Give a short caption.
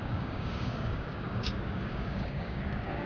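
Steady low rumble of road traffic.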